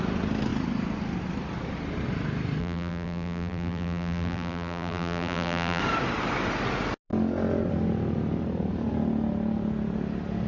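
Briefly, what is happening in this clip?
Boeing 787-8 airliner's jet engines running steadily as it lands and rolls out on the runway, a loud, even noise with a low hum underneath.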